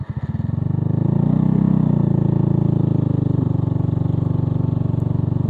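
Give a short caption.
Motorcycle engine running with an even, rapid pulse.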